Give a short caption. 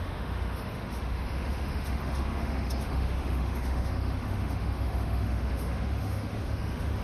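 Motor vehicle running, a steady low rumble with road or wind noise over it.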